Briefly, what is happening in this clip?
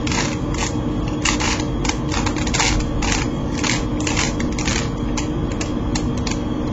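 Rubik's Cube layers being turned by hand.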